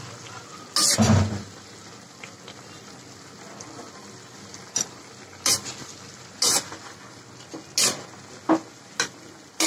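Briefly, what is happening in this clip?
Spatula stirring and scraping moong dal and fish pieces in a metal wok, with irregular sharp knocks against the pan.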